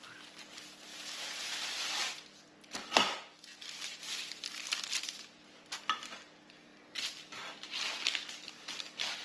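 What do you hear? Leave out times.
Irregular rustling, scraping and light knocks as cut slices of stollen are lifted and slid across baking paper and a metal baking tray with a knife. A steady low hum runs underneath.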